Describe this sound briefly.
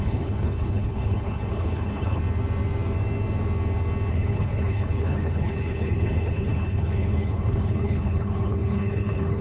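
Helicopter engine and rotor running steadily in flight, heard from inside the cabin as a continuous hum with steady tones.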